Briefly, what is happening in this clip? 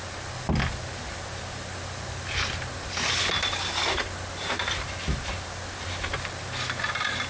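Scattered knocks, clacks and scraping from a paint roller on a long extension pole working against a rough stucco wall, over a steady low hum.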